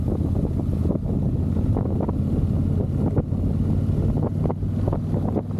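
A motorcycle running at a steady pace, its engine a low drone under heavy wind buffeting on the microphone, with frequent short knocks.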